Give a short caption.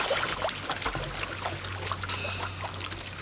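Water splashing and sloshing as a sea kayak is capsized and rolled back upright, with the paddle sweeping through the water.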